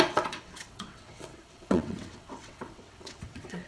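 Green beans being snipped with kitchen scissors and cut on a small board: a few sharp snips and clicks, the loudest near the start and about two seconds in, with lighter ticks between.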